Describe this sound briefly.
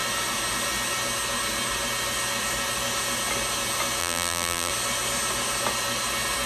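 KitchenAid stand mixer running steadily, its motor whining as the beater turns through a thick butter-and-sugar batter in a glass bowl.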